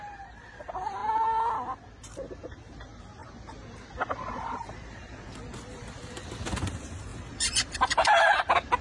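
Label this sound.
rooster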